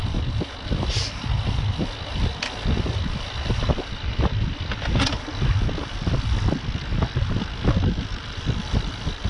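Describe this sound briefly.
Wind buffeting the microphone of a camera carried on a moving road bicycle, a continuous rough low rumble with tyre noise on asphalt.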